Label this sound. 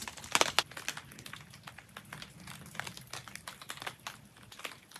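clicks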